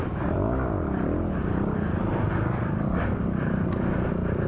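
Dirt bike engine running under way, its pitch rising and falling as the throttle is worked.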